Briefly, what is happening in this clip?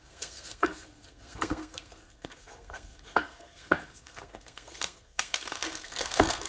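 Packaging being unwrapped and handled in an unboxing.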